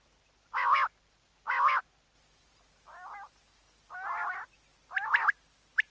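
Common quail calling: short rasping notes about once a second, two softer ones a little past the middle, then quick sharp notes near the end.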